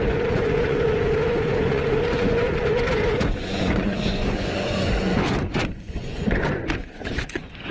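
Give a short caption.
Race boat's engine heard from on board, holding one steady pitch at full speed.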